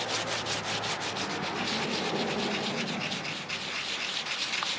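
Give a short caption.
Sandpaper rubbing over a gel coat patch on a fibreglass boat deck, sanding the repair back down so it can be redone.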